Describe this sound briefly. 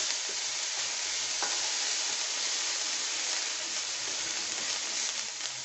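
Onion paste sizzling steadily in hot oil in a kadai, with a metal spatula stirring and scraping it across the pan.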